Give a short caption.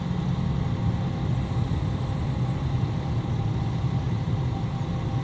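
ČD class 814 RegioNova diesel railcar idling at a standstill, a steady low engine hum.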